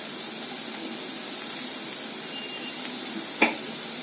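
Potato masala sizzling gently in a nonstick frying pan, a steady soft hiss. A single sharp click about three and a half seconds in.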